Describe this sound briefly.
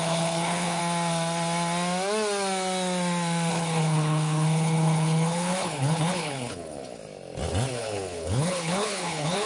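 Ported Husqvarna 576 XP two-stroke chainsaw with a dual-port muffler and a rev-limited ignition coil, running at full throttle while cutting discs off a log with a 28-inch bar. The engine pitch holds high and steady through each cut.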